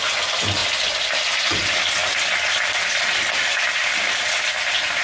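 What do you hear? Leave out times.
Meat frying in hot oil: a steady sizzle with fine crackles and spits.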